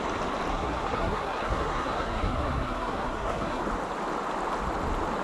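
Steady rush of river water flowing over rocks, with an uneven low rumble of wind on the microphone.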